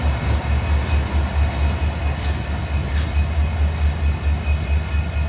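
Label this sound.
diesel locomotive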